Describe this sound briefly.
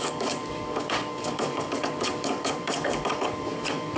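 Rapid scratchy rubbing strokes over masking tape laid on a truck's bowtie grille emblem, tracing its outline, over a steady hum.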